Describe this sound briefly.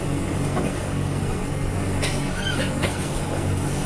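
Steady running noise inside a moving passenger train coach: wheels rumbling on the rails under a continuous low hum.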